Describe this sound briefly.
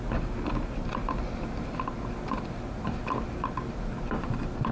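Screwdriver driving the long pistol grip screw into a rifle's lower receiver.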